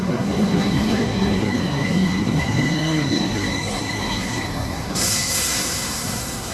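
Stockholm metro train running alongside the platform: a rumble with a steady high-pitched whine, slowly getting quieter. A hiss comes in about five seconds in and stops shortly before the sound cuts off suddenly at the end.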